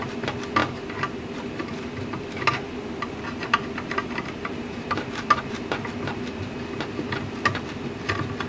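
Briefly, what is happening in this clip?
Light, irregular clicks and ticks of a screwdriver working a corner screw out of a metal charger chassis, over a faint steady hum.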